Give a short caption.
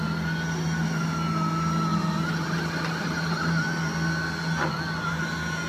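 LG Hom-Bot Square robot vacuum running on carpet: a steady motor hum under a high whine that wavers slightly in pitch.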